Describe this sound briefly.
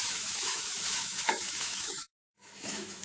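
Basmati rice frying in ghee and oil in a nonstick pan, sizzling, with a wooden spatula scraping through the grains as it is stirred.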